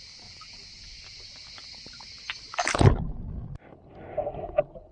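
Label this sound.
boat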